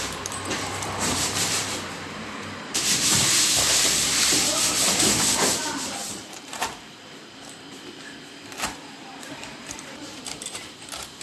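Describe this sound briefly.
Metal pizza-cutter wheel rolling through a crisp, baked semolina flatbread.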